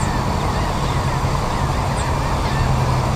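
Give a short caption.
Birds calling over and over, many short overlapping calls, over a steady low hum.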